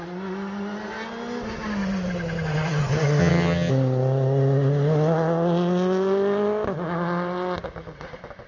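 Rally car engine passing close through a hairpin: the note falls as the car slows for the bend, then climbs steadily as it accelerates out, breaking off sharply about six and a half seconds in.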